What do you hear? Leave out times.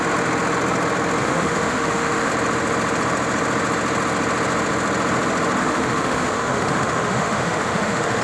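Air-cooled three-cylinder diesel engine running steadily at an even speed, coupled to a centrifugal water pump.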